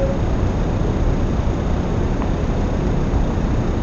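Near quiet: room tone and recording hiss, with a brief faint vocal sound at the very start and a faint tick a little past halfway.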